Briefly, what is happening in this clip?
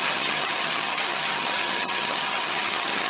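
A blacksmith's forge air blower running steadily.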